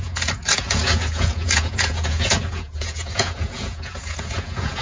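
Tarot cards being handled and sorted by hand: a run of light, irregular clicks and rustles over a low steady hum.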